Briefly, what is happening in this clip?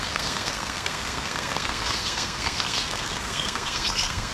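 Rainy city street ambience: a steady hiss with a low traffic rumble underneath and scattered high-pitched chirps.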